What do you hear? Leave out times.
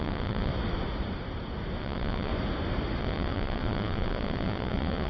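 Furebergfossen, a steep, high-volume waterfall, rushing down over rock: a dense, steady noise of falling water.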